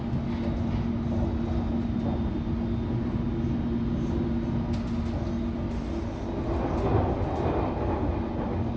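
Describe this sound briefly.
London Underground District line train running at speed, heard from inside the carriage: a steady low rumble under a constant motor hum, with scattered clicks of the wheels over rail joints and points.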